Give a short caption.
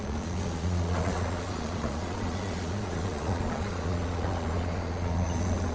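Cat excavator's diesel engine running steadily while its MDE Scorpion S1600 grab handles broken concrete, with a few sharp clunks of concrete.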